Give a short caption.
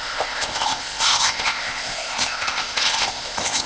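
Bamboo gate and fence rattling and knocking as they are handled and the gate is opened: scattered clicks.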